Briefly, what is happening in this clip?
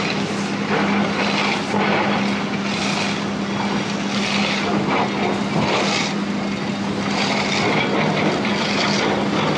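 Jianxing 670B motorised stainless-steel retractable folding gate travelling on its caster wheels, its drive motor humming steadily under irregular rattles and clicks.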